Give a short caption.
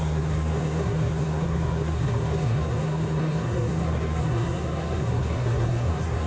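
Cummins L10 diesel engine of a Leyland Olympian double-decker bus running, heard from inside the passenger saloon.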